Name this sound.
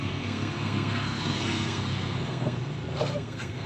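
engine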